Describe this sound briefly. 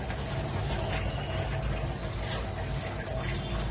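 Paneer paratha sizzling on a hot tava as butter is spread over it with a spoon: a steady hiss with scattered clicks and scrapes of the spoon.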